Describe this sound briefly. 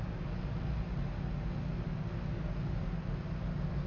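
Steady low drone of running lab machinery, even and unbroken.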